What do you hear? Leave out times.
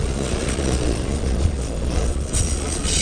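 Freight train's container-laden well cars rolling past close by: a steady rumble of steel wheels on rail, with high-pitched wheel squeal that comes and goes.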